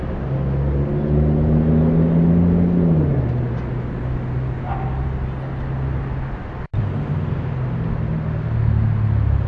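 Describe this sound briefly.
Ex-1938 London Underground Class 483 electric train moving slowly.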